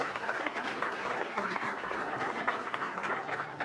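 Audience applauding: many hands clapping, loud and steady.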